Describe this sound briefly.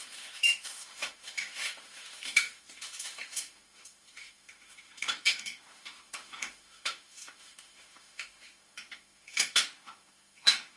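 Cutlery and dishes clinking and clattering irregularly, in bunches of quick light clinks with short quieter gaps between.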